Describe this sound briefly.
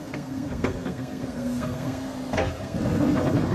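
Volvo EC240 excavator running, its hydraulics working as the boom is raised.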